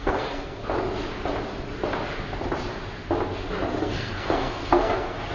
stolzembourg, old copper mine, drift walk
Walking on wooden planks and then inside the tunnel water again. The Voice of a
student who leads us through the drift.
Stolzemburg, alte Kupfermine, Weg
Gehen auf hölzernen Planken und dann im Tunnel wieder Wasser. Die Stimme eines Studenten, der uns führt im resonierenden Hall des Tunnels.
Stolzembourg, ancienne mine de cuivre, promenade dans la galerie
En marche sur des planches de bois puis à l’intérieur du tunnel, on entend à nouveau de l’eau. La voix d’un étudiant qui nous guide à travers la galerie.
Project - Klangraum Our - topographic field recordings, sound objects and social ambiences